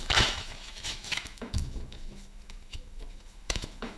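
Tarot cards being handled on a wooden table: one sharp snap about a third of a second in, then faint rustles and small taps of card stock.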